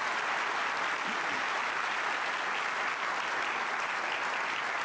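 Large seated audience applauding, a steady, dense clapping of many hands.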